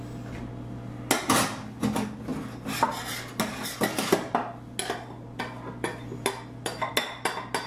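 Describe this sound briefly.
A metal spoon clinking and scraping against a glass mixing bowl as flour is spooned out and scraped into a stand mixer's steel bowl.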